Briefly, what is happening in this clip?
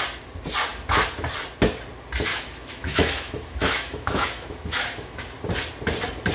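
Broad steel spatula scraping wet concrete-effect plaster across a plywood board.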